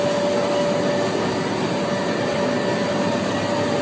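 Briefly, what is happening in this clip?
Honghua HDLF-1000 multi-layer extrusion coating and laminating line running: a loud, steady whirring rush of machine noise with a few held hums on top, unchanging throughout.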